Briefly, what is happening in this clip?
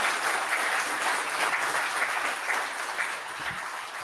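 Audience applauding.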